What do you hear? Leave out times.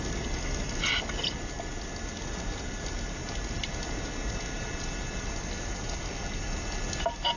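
Underwater ambience.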